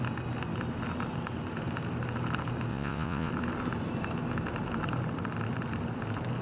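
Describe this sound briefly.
Heavy rain falling on a car's windscreen and roof, heard from inside the cabin, over a steady low hum of the car and its tyres on the wet road.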